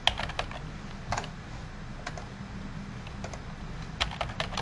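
Computer keyboard keystrokes: faint, scattered single key presses, then a quick run of them near the end.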